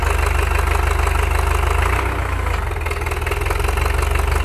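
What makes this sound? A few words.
tractor engine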